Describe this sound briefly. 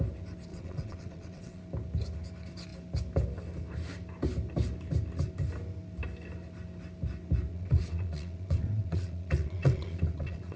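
Pink eraser rubbing back and forth over drawing paper to erase light pencil lines, in short, irregular strokes with the paper shifting and occasional small taps on the table.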